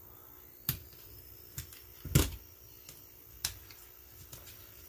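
Sparse sharp clicks and taps of hand work on an opened plastic battery pack with a utility knife, about five in all, the loudest about two and a half seconds in.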